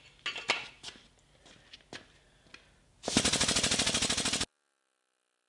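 Hydraulic pump driving a tube bender's ram, starting to bend steel roll-bar tubing: a loud, rapid, even chatter of about fifteen pulses a second that cuts off abruptly after about a second and a half. Before it come a few short knocks and handling noises.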